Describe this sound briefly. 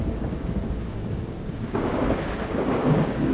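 Thunderstorm.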